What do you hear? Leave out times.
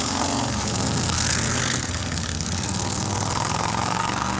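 Motorcycles passing close by on the road, engines revving loudly with their pitch rising and falling.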